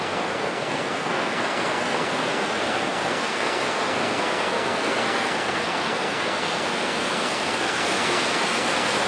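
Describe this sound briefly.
Flash floodwater rushing across a paved street: a loud, steady rushing of moving water.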